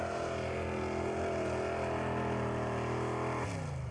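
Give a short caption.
Mud drag vehicle's engine at full throttle through a run.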